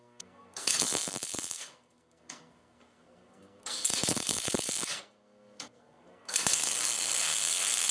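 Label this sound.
welder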